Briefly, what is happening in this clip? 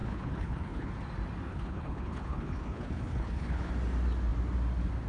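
Road traffic noise.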